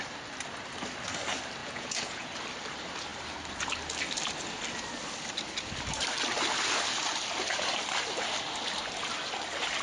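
Water splashing and trickling as dogs move through shallow irrigation floodwater, with scattered small splashes over a steady wash of water that grows a little louder about halfway through.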